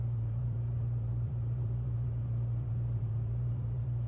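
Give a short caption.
Steady low hum with a faint hiss, unchanging, like a running appliance or fan.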